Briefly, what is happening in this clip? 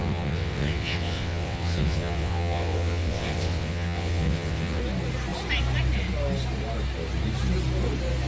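Tour boat's engine running with a steady low hum under passengers' chatter.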